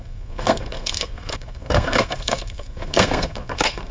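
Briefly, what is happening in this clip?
Snap-off utility knife blade cutting along the edge of a clear plastic blister pack: irregular scratchy clicks and crackles as the blade scores the plastic and the blister flexes.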